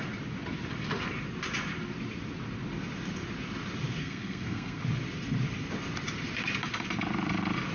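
Low, steady rumble of room noise during a pause in speech, with a short run of clicks and rustling about seven seconds in.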